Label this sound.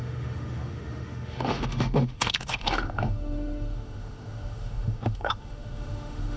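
boat engine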